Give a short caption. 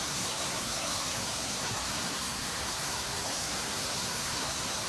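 Steady rush of falling water from Nachi Falls and a dragon-head stone spout pouring into a basin: an even hiss that does not change.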